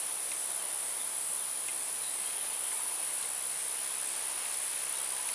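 Insects trilling steadily as one continuous high-pitched drone, faint, over a light background hiss.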